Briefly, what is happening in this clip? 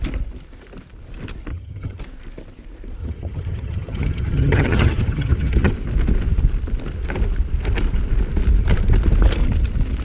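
Mountain bike being ridden over rough trail: wind buffeting the camera microphone with a low rumble, and a scatter of clicks and rattles from the tyres and bike over rocks and roots.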